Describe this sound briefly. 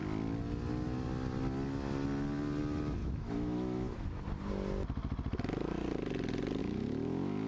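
Husqvarna 701 Supermoto's single-cylinder four-stroke engine under way, its pitch climbing as it accelerates and dropping back, over and over.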